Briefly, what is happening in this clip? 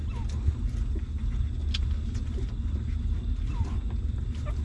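Newborn puppies nursing from their mother: faint wet suckling clicks and a few brief squeaks from the pups, over a steady low rumble.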